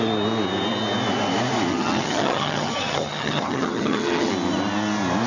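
Several sidecar motocross outfits' engines racing at full throttle, their pitch swinging up and down as the riders work the throttle over the dirt track, over a steadier engine drone.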